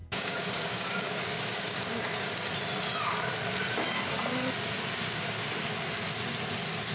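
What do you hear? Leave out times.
Vegetables (broccoli, mushrooms, onion) sizzling loudly in a hot frying pan as they are stir-fried with a wooden spatula.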